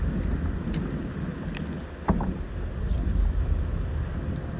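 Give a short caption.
Wind buffeting the microphone as a steady low rumble, with water lapping at a plastic kayak hull. A few light knocks and clicks stand out.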